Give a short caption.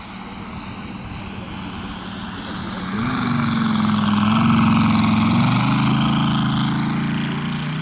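Moki 180 radial engine of a quarter-scale RC Yak-11 in flight.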